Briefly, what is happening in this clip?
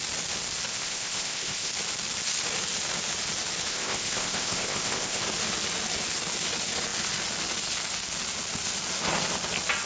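Wagyu beef burger patties and bacon sizzling steadily on a hot steel fire plate over a wood fire, their juices running onto the plate, with a few faint clicks.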